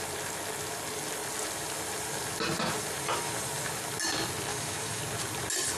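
Chopped beans and carrots cooking in a steel pot with a steady hiss, while cooked moong dal is added. About five sharp knocks of a spoon on the steel pot come in the second half.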